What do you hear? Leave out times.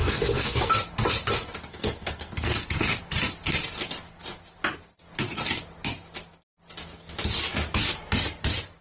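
Wire brush scrubbing rust off a steel brake caliper bracket in rapid back-and-forth strokes, in bursts with short pauses.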